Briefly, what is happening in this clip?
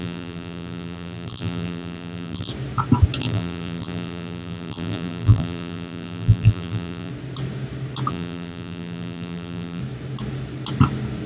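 Irregular, quiet clicks of a computer mouse, single and in quick clusters, over a faint steady hum.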